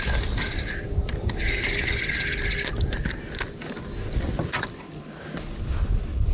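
Spinning reel being cranked, its gears whirring in two stretches of winding during the retrieve, then a few sharp clicks about three to five seconds in as the rod is drawn back to cast.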